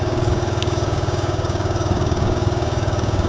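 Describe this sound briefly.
SYM scooter engine idling steadily.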